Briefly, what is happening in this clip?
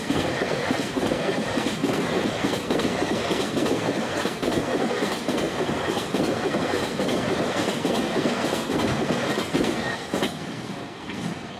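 Freight train of container wagons passing at high speed over rail joints.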